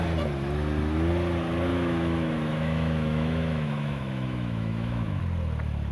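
Can-Am Maverick X3 X RS side-by-side's turbocharged three-cylinder engine pulling at low revs as it crawls over rocks, its pitch rising and falling as the throttle is worked. The engine note drops near the end.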